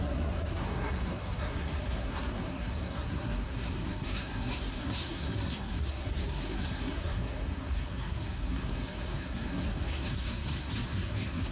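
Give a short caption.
Freight train's gondola cars rolling past at speed: a steady low rumble of wheels on rail, broken by repeated clusters of clickety-clack as the wheelsets cross rail joints.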